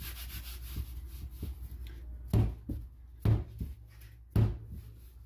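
Bolillo dough being rolled and rubbed by hand on a floured countertop, a soft scratchy rubbing. Then come three sharp slaps about a second apart as the dough is slapped down on the counter.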